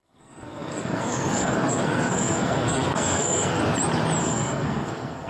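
A bird repeating thin, very high whistled notes, each swooping down and back up, about two a second, over a steady outdoor background. The notes stop about four and a half seconds in.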